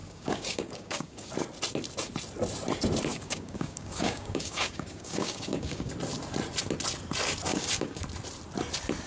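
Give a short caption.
Tennis rally: balls struck by rackets and bouncing on the court, among quick footsteps, making a busy string of sharp knocks.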